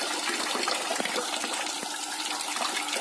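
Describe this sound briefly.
Tap water running steadily into a large aluminium basin of water, splashing over hands that rinse a length of softshell turtle intestine under the stream.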